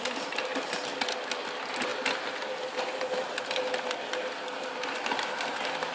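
Lionel O gauge model train running on its track, heard close up from one of its cars: a steady motor hum with a whir, and wheels clicking irregularly over the rail joints.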